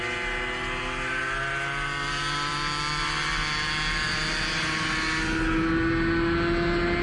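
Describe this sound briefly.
Tomos 50 cc two-stroke racing moped engine at high revs, with wind rush on the onboard mic.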